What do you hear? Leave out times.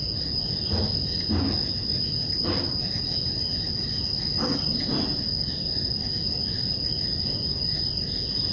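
Steady high-pitched insect trill, with a few faint taps and scrapes of an oil pastel being worked on paper.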